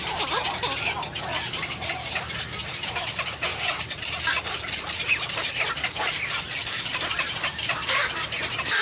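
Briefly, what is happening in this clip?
Birds squawking with short, harsh calls scattered irregularly, a few of them louder and sharper.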